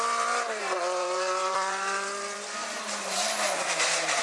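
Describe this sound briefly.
Small rally hatchbacks' engines driven flat out uphill, one car after another. The revs climb in each gear and fall sharply at each upshift or lift, about a dozen times.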